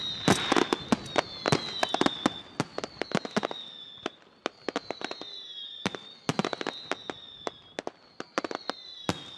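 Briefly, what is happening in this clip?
Fireworks display.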